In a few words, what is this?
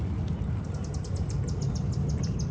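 animal chirping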